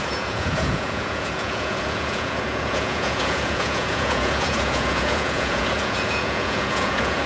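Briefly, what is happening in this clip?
Engine of a small self-propelled rail maintenance machine running steadily as the machine rolls along the track.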